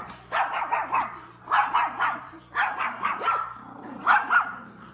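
Pomeranians barking: short, high-pitched yaps in quick bunches of two or three, about one bunch a second.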